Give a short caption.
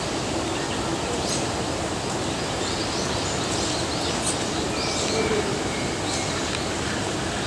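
Steady outdoor background noise with a faint low hum, and many short, high bird chirps scattered throughout.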